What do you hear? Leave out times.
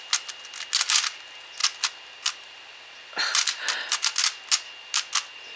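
Gans III plastic 3x3 speed cube being turned fast during a solve: short bursts of rapid clicking layer turns, broken by brief pauses.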